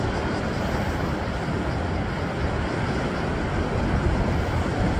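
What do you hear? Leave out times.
Steady wash of sea surf breaking on shoreline rocks, with a low rumble of wind under it.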